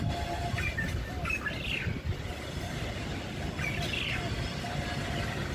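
Long-tailed shrike calling: a few short, high call notes spaced a second or two apart, over a steady low rumble.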